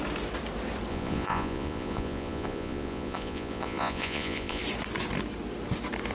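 A door's knob and latch clicking sharply as the door is opened, about a second in, followed by a few fainter clicks and knocks over a steady low hum.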